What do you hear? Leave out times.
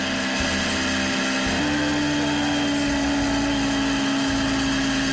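Single-cylinder KTM Duke 200 engine running under way at steady road speed, with wind and road noise.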